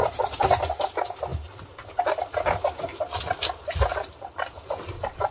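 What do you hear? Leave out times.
Guinea pigs making soft, continuous pulsing calls, with a few short breaks, and scattered faint clicks and rustles.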